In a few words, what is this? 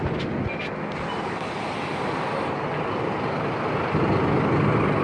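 bus engine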